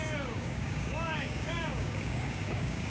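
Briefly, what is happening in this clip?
Children shouting and squealing in short rising-and-falling cries, over the steady low hum of the inflatable's electric air blower.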